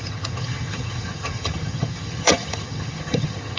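Small makeup items being handled, with faint ticks and one sharp click about two seconds in, over a low steady hum.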